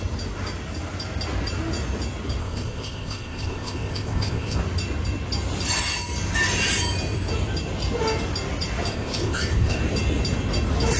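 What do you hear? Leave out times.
Freight train of covered hoppers and tank cars rolling slowly past a level crossing: a steady low rumble of wheels on rail with short squeals and screeches now and then, over the regular ringing of the crossing bell.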